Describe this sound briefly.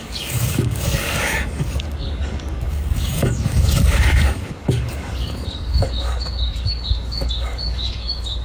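Small birds chirping.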